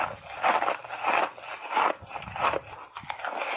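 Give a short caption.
Close-up crunching and chewing of refrozen ice chunks coated in matcha tea and milk powder: many quick, irregular crunches as the ice is bitten and ground between the teeth.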